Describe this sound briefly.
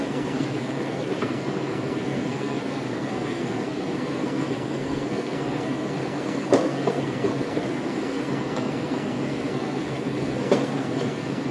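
Steady mechanical hum of room machinery, with about seven sharp knocks spread through it as a 10-inch scimitar knife slices a beef rib roast into steaks on a plastic cutting board.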